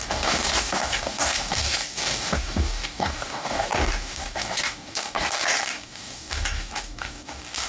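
Cardboard trading-card boxes and packaging being handled and a box lid opened: irregular crinkling and rustling with scattered light knocks.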